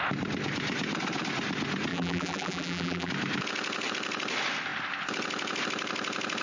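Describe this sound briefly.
Heavy machine-gun fire from an armoured vehicle's turret in long, continuous bursts, with short pauses between them.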